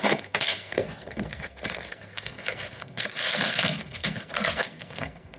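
Cardboard shipping box being opened: the packing tape is slit, then crumpled packing paper crinkles and rustles as it is pulled out of the box, loudest about three to three and a half seconds in.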